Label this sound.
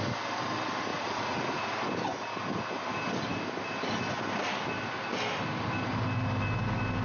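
track machine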